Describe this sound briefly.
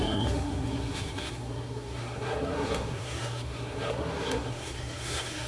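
Soft scraping and rubbing as an electric motor with a V-belt pulley is handled and set into place inside a steel stand.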